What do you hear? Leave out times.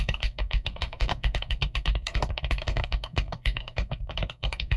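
Steady, fast typing on a GMK67S mechanical keyboard with Gateron Ultra Glory Pro Yellow switches and Womier DS PBT keycaps: a dense, unbroken run of thocky keystrokes.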